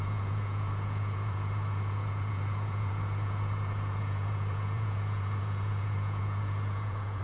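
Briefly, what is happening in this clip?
Single-engine propeller plane's engine and propeller running at steady power, heard inside the cockpit as a loud, even drone with a deep hum.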